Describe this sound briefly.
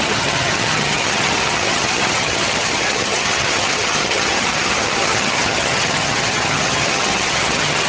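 Heavy rain pouring steadily onto flooded ground, a dense even hiss.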